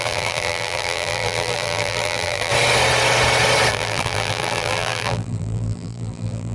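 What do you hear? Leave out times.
Small 12-volt electric oil extractor pump, powered from the car battery, running with a steady whine and buzz.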